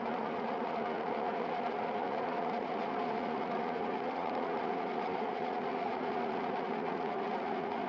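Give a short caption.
Waverunner Mark 3 bait boat's electric drive motors and propellers running steadily, heard through the underwater camera on the boat.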